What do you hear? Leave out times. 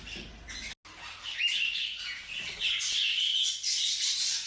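Cockatiel chicks calling in the nest: a loud, unbroken chorus of rapidly repeated high, harsh calls, the begging calls of nestlings.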